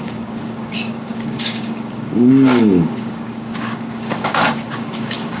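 Chewing and mouth clicks from a person eating, with a short hummed "mmm" about halfway through that rises and falls in pitch, over a steady low electrical hum.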